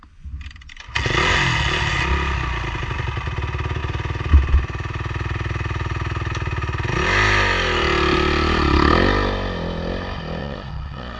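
Dirt bike engine running close by, coming in abruptly about half a second in, with a sharp knock near the middle. Around seven and a half seconds in it revs up and down, then drops back and fades.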